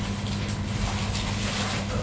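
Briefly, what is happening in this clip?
A steady low electrical hum with background noise, broken by a few scattered knocks.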